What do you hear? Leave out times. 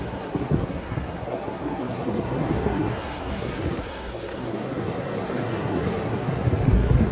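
Blizzard wind blowing in gusts, with repeated blasts of wind buffeting the microphone.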